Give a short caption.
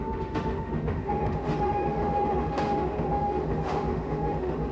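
Mechanical, train-like performance soundtrack: a steady low rumble and two held droning tones.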